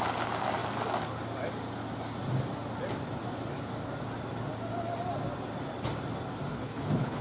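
Street ambience: a steady low hum of vehicles with the indistinct chatter of people standing about.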